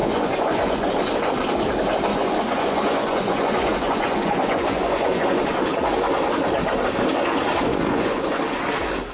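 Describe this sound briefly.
Plasma torch of a CNC plasma table cutting through sheet metal: a steady hiss of the plasma arc and cutting air.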